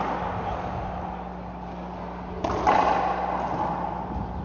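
Racquetball shots in an enclosed court: a pair of sharp cracks of the ball off racquet and wall about two and a half seconds in, and another near the end, each ringing out in a long echo.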